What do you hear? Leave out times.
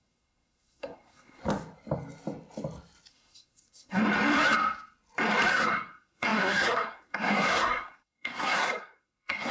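Hand file rasping over the brass end cap and wooden handle of a cleaver. First a long run of quick, close-together strokes.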